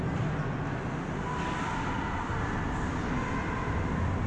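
Steady low rumbling noise of an indoor ice rink, with no distinct impacts or voices standing out.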